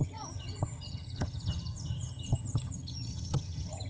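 Sharp thuds of a football being kicked on a grass pitch, the two loudest about one and a half seconds in and again near the end, with fainter knocks between. Birds chirp in the background.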